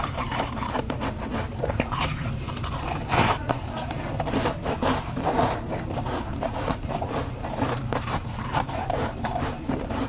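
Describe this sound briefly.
Metal spoon scraping and gouging thick, soft freezer frost off the freezer wall, in a run of quick, crunchy scrapes.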